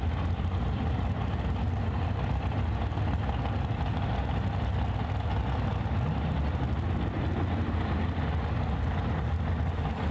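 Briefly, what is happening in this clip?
Drag-race Chevrolet truck engine idling steadily with a low rumble.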